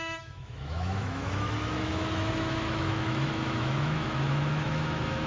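Ural off-road truck's engine under load as the truck is hauled out of a sand pit on a tow strap. It comes in about a second in, then runs steadily and loud, its pitch climbing in steps toward the middle as it revs.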